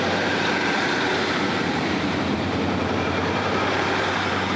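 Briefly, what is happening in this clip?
Diesel multiple unit train pulling out of the platform, its engines running with a steady low hum as the carriages roll past.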